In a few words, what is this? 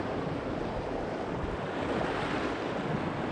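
river rapids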